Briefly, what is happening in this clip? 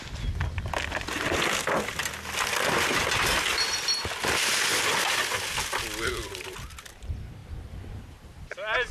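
Wind buffeting the microphone in low gusts.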